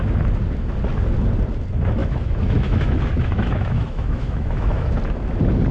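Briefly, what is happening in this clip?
Wind buffeting the microphone as a downhill mountain bike runs a rough trail: a steady low rumble with frequent short clattering knocks from the bike.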